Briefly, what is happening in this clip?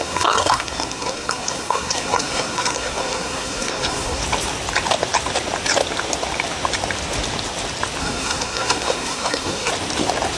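A dog eating chopped fruit, vegetables and meat from a wooden bowl: irregular chewing and smacking.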